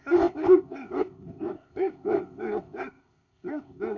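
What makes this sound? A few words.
dog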